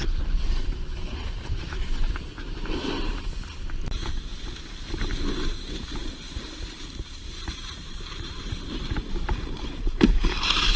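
Snowboard sliding down a groomed slope: a steady scrape and hiss of the board on snow, with wind rumble on the microphone. There are a few louder scrapes near the end, and a person's voice calls out, falling in pitch, at the very end.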